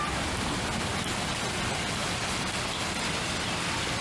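Water fountain splashing steadily, an even hiss of falling water.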